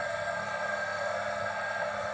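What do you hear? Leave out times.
A small electric blower running steadily, a constant whir with several steady tones in it.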